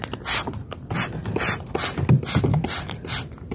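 Hand-held trigger spray bottle being pumped again and again, a quick series of short hissing squirts of liquid.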